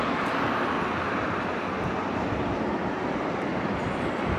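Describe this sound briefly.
Wind rushing over the microphone while riding an e-bike along a road: a steady rushing noise with a low rumble.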